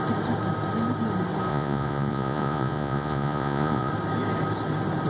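Articulated haul truck's diesel engine and drivetrain running steadily under way, heard from inside the cab, with a steady high whine over the low engine sound.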